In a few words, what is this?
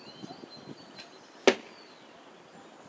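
arrow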